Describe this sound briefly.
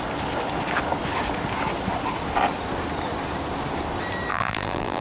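Hoofbeats of a trotting Belgian Warmblood horse on sand arena footing, soft and faint.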